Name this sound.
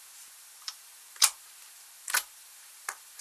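slime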